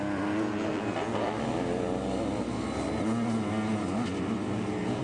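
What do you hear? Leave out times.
Sidecarcross racing outfits' engines revving hard, their pitch rising and falling again and again as they power through the corners, with several machines overlapping.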